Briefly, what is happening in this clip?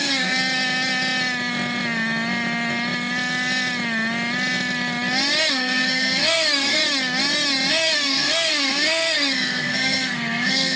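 Small nitro glow-fuel engine of an FTX Zorro RC truck firing up and running on test after a rebuild.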